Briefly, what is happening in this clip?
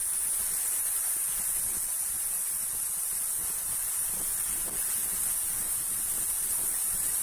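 Sea surf.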